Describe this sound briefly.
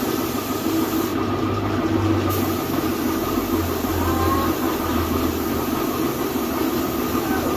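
Air compressor running steadily under the hiss of a compressed-air spray gun spraying paint.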